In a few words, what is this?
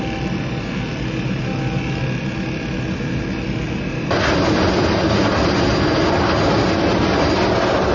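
running water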